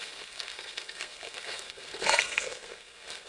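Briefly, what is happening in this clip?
Goats tearing and munching fresh-cut green grass.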